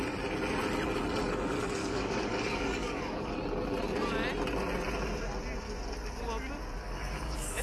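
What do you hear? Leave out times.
Outdoor crowd of many people talking at once, a steady murmur of overlapping voices over a constant low rumble.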